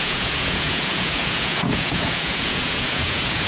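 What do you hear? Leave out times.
Steady hiss of rushing water on a rainy trail near a waterfall, with three sharp knocks.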